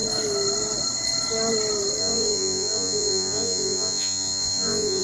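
Crickets chirring in a steady, high-pitched drone. A fainter wavering tone comes and goes beneath it in stretches of about a second.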